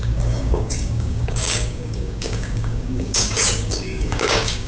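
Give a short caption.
Eating rice by hand from a plate: fingers scraping and gathering rice against the plate, with wet chewing and mouth sounds close to the microphone. The sounds come as scattered short clicks and smacks.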